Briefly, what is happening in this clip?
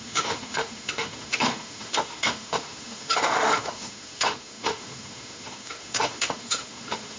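Sliced onions sizzling in hot oil in a metal pot while a metal spatula stirs them, scraping and clicking against the pot in quick, irregular strokes.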